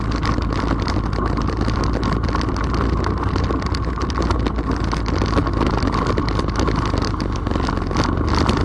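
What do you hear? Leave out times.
ATV engine running steadily while riding over a rough, wet gravel trail, with a constant hum and many rattles and knocks from the ride.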